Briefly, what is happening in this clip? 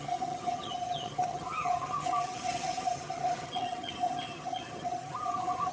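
Outdoor animal calls.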